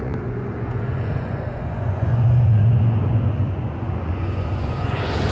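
Road traffic running past: a steady rush of cars, with one engine's low hum swelling a little past the middle.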